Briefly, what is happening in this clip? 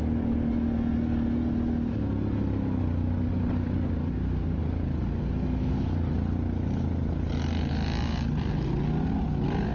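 ATV engines running and revving, their pitch rising and falling with the throttle.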